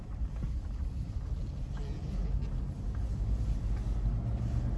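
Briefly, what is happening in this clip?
Ford Endeavour SUV driving on a mountain road: a steady low rumble of engine and tyres.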